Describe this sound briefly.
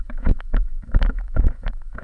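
Inline skate wheels rolling over rough asphalt: a constant low rumble with frequent irregular knocks and rattles from the jolts. Wind on the microphone.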